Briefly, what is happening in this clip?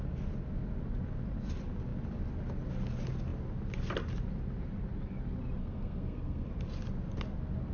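Paper rustling and scraping as a photo print and an envelope are handled, with scattered sharp clicks.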